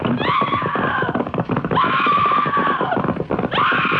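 Three long, high-pitched cries, each about a second, over a fast clatter of knocks.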